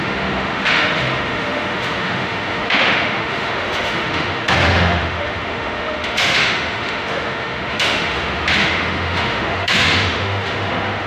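Irregular sharp knocks and bangs of a window-type aircon unit being fitted into a steel window frame, about eight over the stretch, the loudest about halfway through, each ringing briefly in the room.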